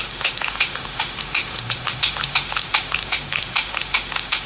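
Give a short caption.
English Bulldog puppy chewing and gnawing a chew bone.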